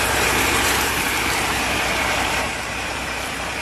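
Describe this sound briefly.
A tractor-trailer truck going by on the highway.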